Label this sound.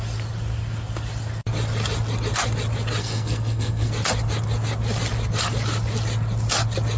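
knocks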